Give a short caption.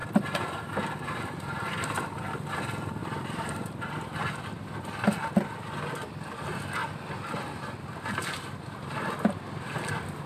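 A netted shrimp trap being hauled by hand over the side of a small outrigger boat: water splashing and dripping from the net, with scattered knocks against the hull, over a steady low hum.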